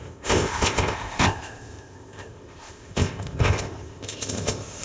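Oven shelf and stainless roasting pan clattering as they go into the oven, then the oven door closing with a thump about three and a half seconds in.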